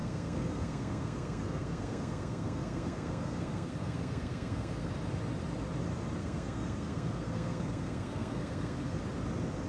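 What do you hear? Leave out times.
Airbus A320-200 cabin noise heard from a window seat over the wing: the steady roar of the jet engines and airflow during the climb after takeoff, deep and even with no change.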